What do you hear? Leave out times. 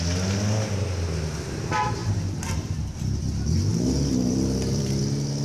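Street traffic.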